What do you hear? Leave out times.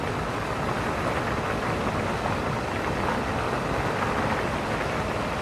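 Steady rushing noise of a vehicle driving across firm beach sand, with a low rumble underneath and no change in pace.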